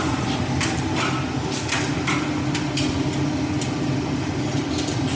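Miele PT 5136 tumble dryer running with its door shut: a steady low hum from the motor and turning drum, with irregular light clicks every half second to a second.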